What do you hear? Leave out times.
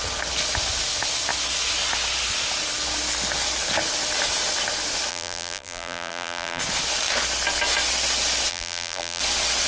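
Steady hiss of a high-flame gas wok burner with noodles sizzling as they are stir-fried, dotted with sharp clanks of a metal ladle striking the wok.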